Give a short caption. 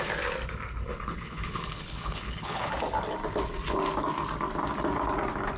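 A shaken cocktail strained from a metal shaker tin into an empty rocks glass: a thin stream of liquid pouring and trickling into the glass.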